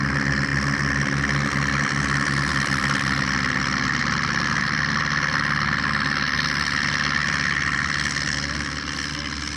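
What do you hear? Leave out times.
Two tractor engines, one after the other. First the engine of a homemade blue tractor runs steadily.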